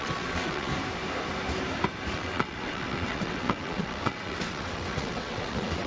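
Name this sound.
steam locomotive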